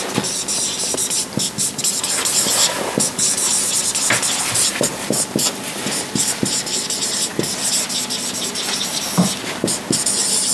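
Dry-erase marker writing on a whiteboard, faint, in a run of short strokes and small taps.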